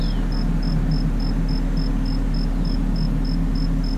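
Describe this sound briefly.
Cicadas calling: a high-pitched, evenly pulsed call that goes on without a break. A few faint falling whistles are heard over it, along with a low steady hum.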